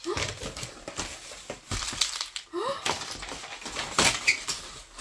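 Cardboard advent calendar boxes and packaging being handled: scattered knocks, thunks and rustling.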